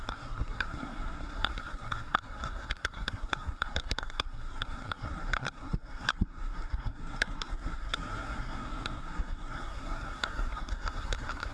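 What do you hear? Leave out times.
Dirt bike engine running under way on a gravel road, its pitch rising and falling with the throttle, under a heavy low rumble and frequent sharp clicks and knocks from riding over the rough surface.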